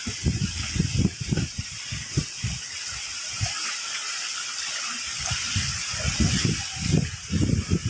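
Steady rush of shallow sea water against a rocky mangrove shore, with irregular low thumps beneath it that thin out in the middle and grow busier again in the second half.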